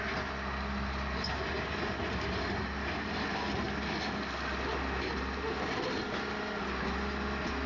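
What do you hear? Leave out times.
Caterpillar D4C bulldozer's diesel engine running as the dozer pushes a pile of broken shale, with its steel tracks clanking and the rocks scraping and clattering in front of the blade.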